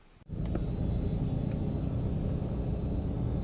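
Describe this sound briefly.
Dodge 2500 pickup truck driving down a rough dirt trail.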